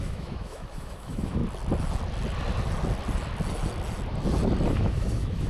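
Wind buffeting the microphone in an uneven rumble, with a rubbing noise over it.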